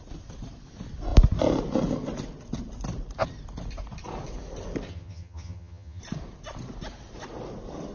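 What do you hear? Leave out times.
A horse moving loose at a trot and canter on soft arena footing: irregular dull hoofbeats, with a few sharp knocks.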